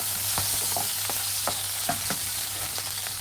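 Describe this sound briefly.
Potato, capsicum and corn sizzling in butter in a nonstick kadhai while a wooden spatula stirs them, with a steady hiss and irregular knocks and scrapes of the spatula against the pan.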